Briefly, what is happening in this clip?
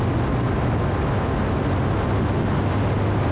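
Harley-Davidson V-twin motorcycle engine running steadily at cruising speed, under a continuous rush of wind and road noise.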